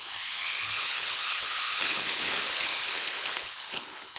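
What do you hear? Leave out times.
Plastic sheeting rustling and rubbing close to the microphone: two long swells of hiss.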